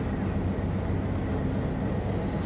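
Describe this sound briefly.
Diesel-electric locomotive and its express train passing close by: the engine runs with a steady hum, and the coaches' wheels roll on the rails in a continuous, even rumble.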